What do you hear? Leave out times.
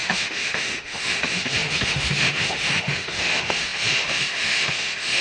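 A sanding pad rubbed by hand over an interior wall: a continuous scratchy rasp of sanding strokes.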